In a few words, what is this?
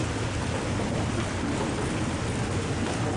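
outdoor ambience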